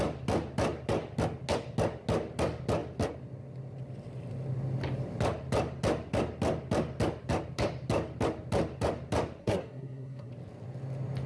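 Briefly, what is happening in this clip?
Meat cleaver chopping through beef ribs on a plastic cutting board.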